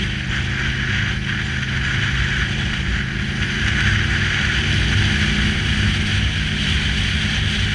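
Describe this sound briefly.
Cruiser-style motorcycle engine running steadily while riding, under heavy wind rush on the camera microphone.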